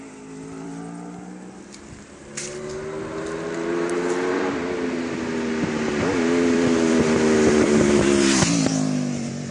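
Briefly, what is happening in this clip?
Aprilia RSV4 Factory's V4 engine through an Akrapovic slip-on exhaust, echoing.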